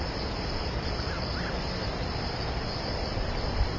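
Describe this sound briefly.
Crickets chirring steadily and faintly over a low background hiss.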